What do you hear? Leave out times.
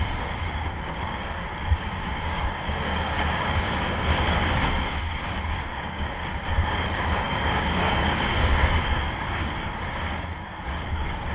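Wind rushing over the camera microphone and skis hissing and scraping over firm groomed snow during a downhill run.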